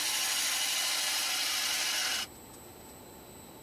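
Gouge cutting the inside of an Afghan pine box turning on a Laguna Revo 18/36 wood lathe: a steady hissing cut that stops abruptly about two and a half seconds in, leaving only the lathe's quieter running.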